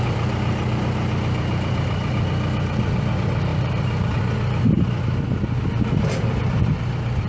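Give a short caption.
Case 580L backhoe's Cummins four-cylinder diesel engine idling steadily.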